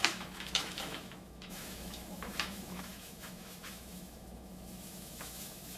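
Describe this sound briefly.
Dried Chinese bush clover stalks and their plastic pouch rustling and crackling as they are handled.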